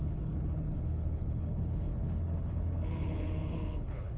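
Steady low drone of a Kenworth T680's PACCAR diesel engine heard inside the cab while the truck pulls in ninth gear. A brief steady tone sounds for about a second, roughly three seconds in.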